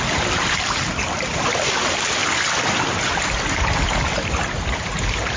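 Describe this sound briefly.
Small sea waves lapping and splashing: a steady wash of water with many little splashes through it.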